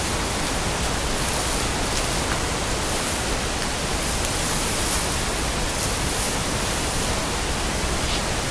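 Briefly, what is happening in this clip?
Shrub foliage and mulch rustling.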